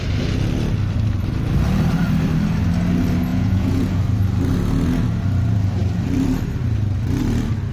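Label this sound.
UTV engine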